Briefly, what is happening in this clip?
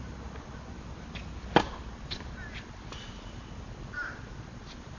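Tennis ball bouncing on a hard court between points: scattered sharp knocks.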